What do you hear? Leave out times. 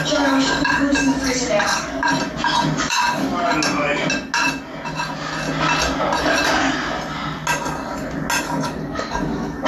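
A spoon scraping and tapping scrambled eggs out of a frying pan, with irregular sharp clinks and knocks against the pan.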